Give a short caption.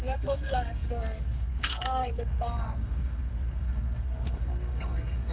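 Car engine idling, heard as a steady low rumble inside the cabin. Faint, muffled voices come and go over it a few times.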